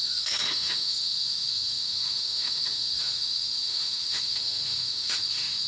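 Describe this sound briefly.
Steady high-pitched insect chirring, with a few sharp knocks.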